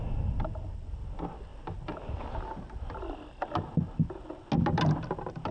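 Water splashing and sloshing beside a boat as a hooked musky is brought to a landing net held in the water, with scattered knocks and a louder burst of splashing about four and a half seconds in.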